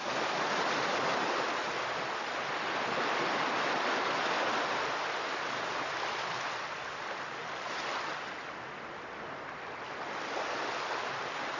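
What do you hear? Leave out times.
Sea waves washing ashore.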